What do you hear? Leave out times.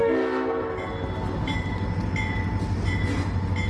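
Diesel freight locomotive sounding its horn for a grade crossing.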